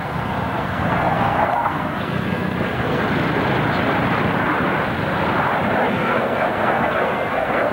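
Jet noise of a Panavia Tornado F3's twin RB199 turbofan engines as the fighter flies a gear-down pass. The noise builds over about the first second, then holds steady and loud.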